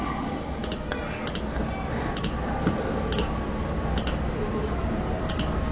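Computer mouse clicking about seven times at irregular intervals, each click a quick doubled click of press and release, as points of a drawn mask are placed one by one with a pen tool. A faint low hum lies underneath.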